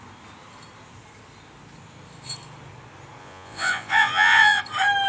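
A rooster crowing once near the end, a loud cock-a-doodle-doo in a few short segments ending in a long held note, over a quiet steady background.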